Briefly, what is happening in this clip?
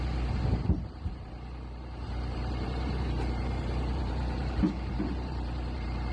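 Heavy diesel engine idling steadily, with a few short knocks.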